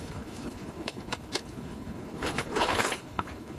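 Handling noise from gloved hands moving a plastic plant pot: a few light clicks, then a brief scraping rustle about two and a half seconds in, over a steady low rumble. A bird starts chirping right at the end.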